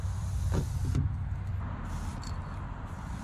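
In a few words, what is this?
spray can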